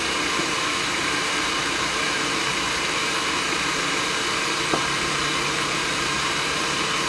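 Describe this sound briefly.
Food processor motor running steadily, blending a thick pumpkin and cauliflower purée.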